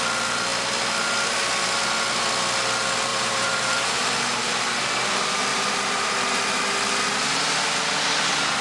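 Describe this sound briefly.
Komatsu D39PX crawler dozer's diesel engine working under changing load.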